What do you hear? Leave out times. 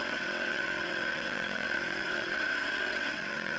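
Dirt bike engine running under load over a rough trail.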